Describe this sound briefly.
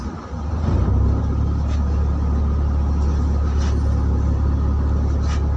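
Engine of a LiAZ 5292 city bus running with a steady low hum, heard from inside the cabin.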